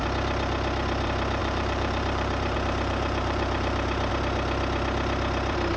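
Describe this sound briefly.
Car engine idling steadily.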